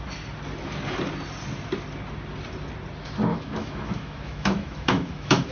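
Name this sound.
hammering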